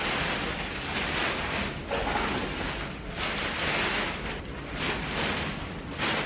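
Large plastic bag rustling and crinkling as it is handled, in a string of loud swells that rise and fade.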